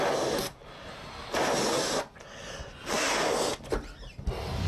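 Forceful breaths blown into latex balloons to inflate them: four long, breathy puffs about a second and a half apart.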